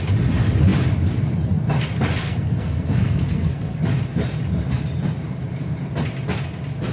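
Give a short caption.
KTM tram running along the track, heard from inside the car: a steady low rumble of wheels and running gear.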